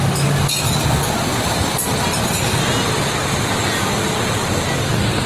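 Steady outdoor background noise of a busy park walkway, with a faint low hum in the first second and a few light clicks.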